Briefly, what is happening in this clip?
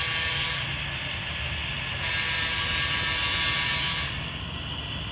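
HO-scale model train running on the layout: a steady rumble and hum of wheels and motors, with a thin high whine.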